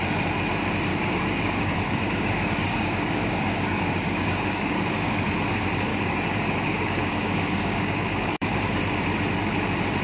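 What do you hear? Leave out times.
Iseki HC80P rice combine harvester running steadily while grain is unloaded into sacks.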